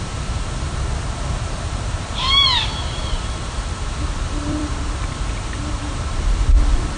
Soundscapes > Nature
Great horn owl, barn owl and hot tub 09/22/2021
Great horn owl, barn owl and hot tub sound
hot-tub-hum, barn-owl, great-horn-own